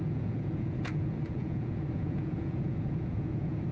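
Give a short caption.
Steady cabin noise of a Boeing 747-8 descending on approach: a deep, even rumble of its GEnx engines and the airflow over the airframe, heard from inside the cabin by the wing. A few faint clicks sound through it.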